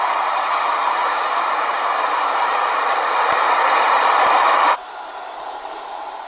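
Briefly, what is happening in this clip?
Loud steady rushing hiss that swells and fades slowly.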